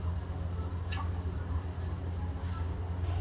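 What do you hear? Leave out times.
Milk being poured into a small stainless steel saucepan, over a steady low hum.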